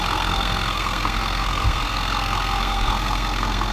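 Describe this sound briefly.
Ford 6.4-litre Power Stroke V8 turbo-diesel idling steadily, heard from over the open engine bay, with an even, fast diesel ticking.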